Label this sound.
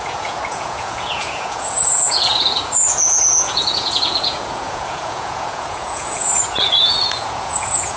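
bird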